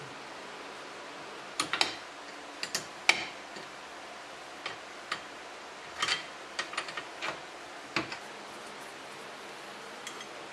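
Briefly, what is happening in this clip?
Scattered knocks and clunks of a wooden block being set on a wood lathe and the metal tailstock being moved up and tightened with its handwheel, about a dozen sharp knocks with short clatters between, over a steady background hiss.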